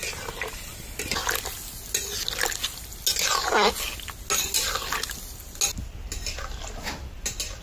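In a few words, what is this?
sizzling pan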